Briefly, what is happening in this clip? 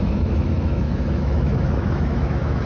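Small propeller plane's engines running steadily on an airstrip, a continuous low drone mixed with rushing noise.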